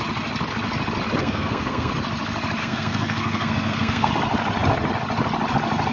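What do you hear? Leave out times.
Hand tractor's single-cylinder diesel engine running steadily under load, pulling its cage wheels through a flooded rice paddy.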